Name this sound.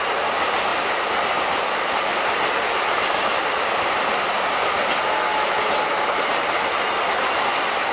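freight train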